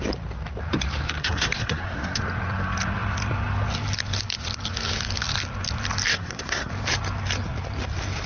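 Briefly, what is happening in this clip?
Close-miked eating sounds.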